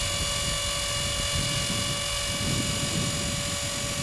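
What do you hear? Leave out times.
Electric 450-size RC helicopter hovering steadily, its motor and rotor giving an even, high-pitched whine.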